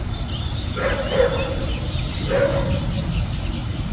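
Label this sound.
dog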